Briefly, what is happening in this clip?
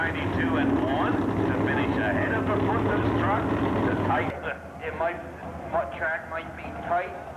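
Modified pulling truck's engine at full throttle.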